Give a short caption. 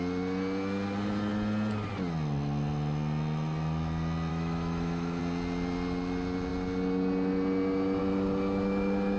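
Vespa V50N's 50 cc two-stroke single-cylinder engine pulling away.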